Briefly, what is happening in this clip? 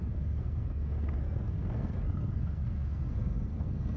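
Turbine-powered single-seat experimental helicopter in steady cruise flight, heard from inside its cockpit: a loud, steady drone of rotor and engine with a thin high whine over it.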